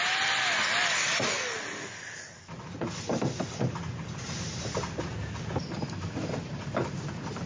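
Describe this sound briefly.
Heat gun blowing hot air onto a plastic bumper.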